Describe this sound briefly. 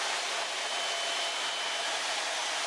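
Chainsaw running steadily.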